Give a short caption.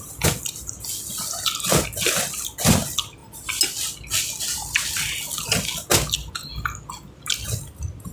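A person eating fried noodles close to the microphone: irregular wet chewing and slurping, with scattered short clicks as a metal spoon works in the bowl.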